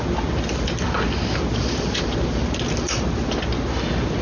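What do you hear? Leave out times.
A few faint, sharp cracks and clicks of snow crab leg shells being broken open by hand.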